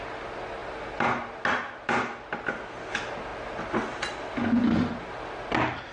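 A short scrape, then a string of sharp, irregular knocks and taps, about eight in all with one duller thud near the end, from clay scraps and hand tools being handled while leftover ceramic clay is cleared away.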